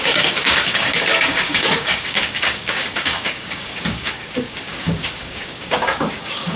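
Quick run of footsteps and knocks from children running, thickest in the first few seconds, then scattered thumps.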